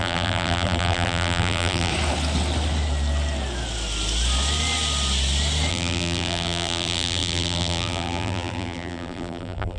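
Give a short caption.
CAT 950 GC wheel loader's six-cylinder diesel engine revving up and easing off as it pushes and spreads basalt gravel, with a whine that rises and falls with engine speed.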